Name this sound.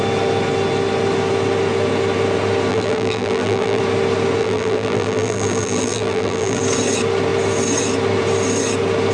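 file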